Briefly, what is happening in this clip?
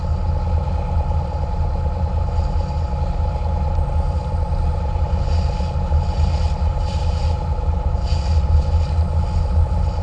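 Catamaran water bus under way.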